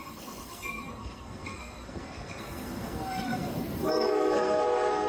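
Stainless-steel Comet passenger cars of an Amtrak San Joaquin train rolling past on departure, a steady rumble with faint wheel squeal. About three and a half seconds in, a train's air horn sounds one loud long blast of several tones at once.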